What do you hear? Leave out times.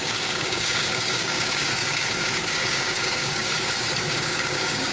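Commercial food processor motor running at full speed, grinding a thick mixture in its bowl. There is a brief break just as it starts.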